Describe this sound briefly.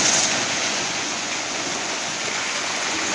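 Sea waves washing in over shoreline rocks.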